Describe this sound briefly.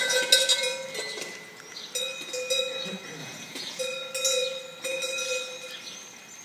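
Cowbells on several cows clanking and ringing irregularly as the cows move about and drink, several bells of different pitches at once.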